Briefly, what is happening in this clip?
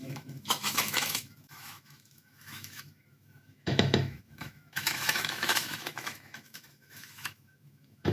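Crinkling and rustling of a foil-lined powder pouch, with a wooden scoop tapping against a plastic jar as powder is scooped in, in several separate bursts.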